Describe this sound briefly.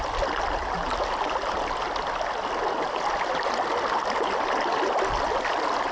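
Muddy river current rushing and gurgling steadily past the side of a pickup truck stuck midstream.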